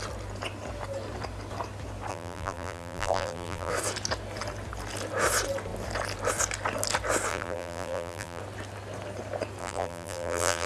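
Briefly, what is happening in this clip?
Close-up eating sounds of instant noodles: chewing, wet mouth clicks and several slurps.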